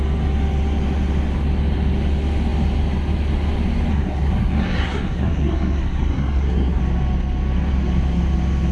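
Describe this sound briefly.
Intercity coach on the move, heard from inside the passenger cabin: a steady low engine and road rumble, with faint whining tones that drift slowly in pitch.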